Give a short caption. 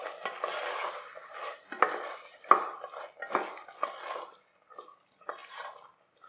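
Peas, mushrooms and masala sizzling in a steel pressure cooker while a wooden spatula stirs and scrapes them.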